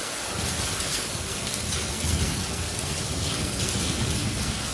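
Heavy rain pouring steadily onto standing water on paving and onto leaves. A deep rumble of thunder sets in about half a second in and is loudest near the middle.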